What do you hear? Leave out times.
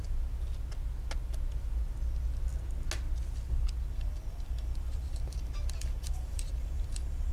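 Small plastic clicks and light taps as a plastic pry tool and gloved fingers work cables loose around the CPU fan inside an HP Spectre x360 laptop.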